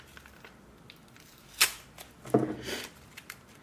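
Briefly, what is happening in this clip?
An alcohol wipe sachet being torn open and the wipe pulled out.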